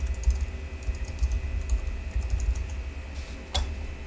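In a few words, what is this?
computer mouse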